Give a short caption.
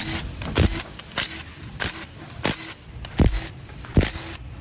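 Sharp metallic clicks, about eight of them at a slow, fairly even pace, as the 14 mm case-half bolts are taken out of a Toyota 7.5-inch clamshell front differential housing.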